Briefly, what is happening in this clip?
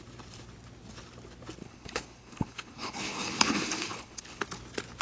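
Guinea pigs moving about on a hardwood floor and nibbling food: a steady scatter of small clicks and light patter.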